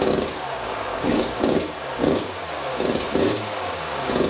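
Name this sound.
dirt bike engine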